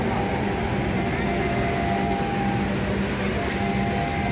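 A shunting passenger train, pushed by a CC 206 diesel-electric locomotive, rolling slowly past: a steady low engine hum with the run of coaches on the rails, and faint high tones that come and go.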